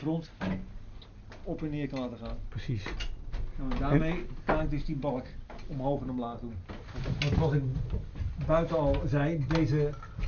naar boven onder de molenkap zonder te malen - het geluid van remmen heet vangen
remmen heet vangen /
about the breaks of the windmill
9 July 2011, 14:23